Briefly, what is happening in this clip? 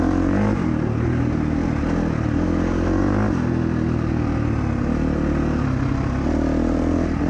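KTM 350 XC-F dirt bike's single-cylinder four-stroke engine, ridden on a trail. The engine pitch climbs and falls again and again as the rider rolls the throttle on and off.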